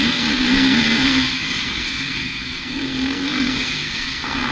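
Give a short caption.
Motocross bike engine revving up and falling back again and again as it is ridden hard around a dirt track, with a few sharp knocks along the way.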